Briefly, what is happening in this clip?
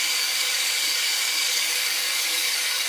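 A few clicks and knocks.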